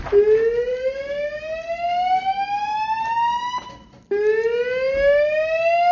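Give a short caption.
Fire alarm voice evacuation system on a Notifier NFS2-3030 panel with DVC, sounding the whoop evacuation tone through wall speaker strobes.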